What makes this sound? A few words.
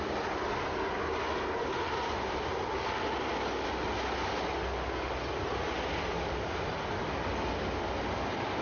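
turboprop aircraft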